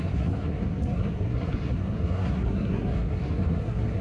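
A steady low hum of room noise during a silent pause, with no speech.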